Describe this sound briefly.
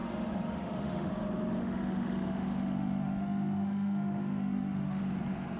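Go-kart engine running under power.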